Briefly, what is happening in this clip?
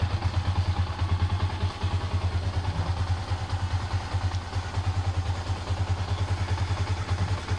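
Yamaha Sniper 150's single-cylinder four-stroke engine idling steadily, just rebuilt with a new cylinder block, piston pin and piston rings. It runs without the noise that prompted the overhaul.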